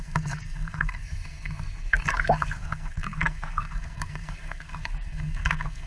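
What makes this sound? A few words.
underwater water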